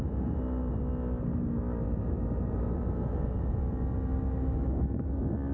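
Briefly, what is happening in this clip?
Kawasaki Ninja 250R's parallel-twin engine running under way, its pitch drifting up and down with the throttle.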